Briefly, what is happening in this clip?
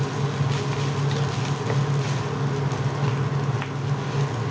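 Sticky rice stir-fry sizzling in a nonstick wok as a spatula stirs and scrapes through it, with many small scrapes and clicks, over a steady low hum.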